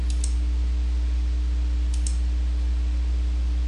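Computer mouse button clicked twice in quick succession near the start and again about two seconds in, over a steady low hum.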